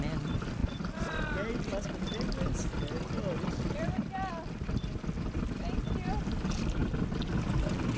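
Steady low rumble of a boat and wind on the microphone, with indistinct voices of people aboard talking.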